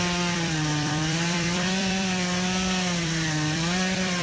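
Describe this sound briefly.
Chainsaw running hard as it cuts through a fallen tree's branches.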